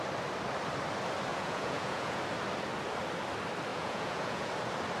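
Fast mountain creek rushing over rocks in whitewater rapids: a steady, unbroken rush of water.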